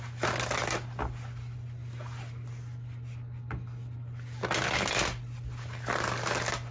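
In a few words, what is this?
playing cards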